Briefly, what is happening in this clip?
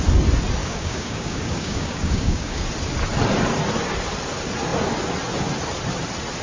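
Thunderstorm: steady rain hissing, with deep rolls of thunder.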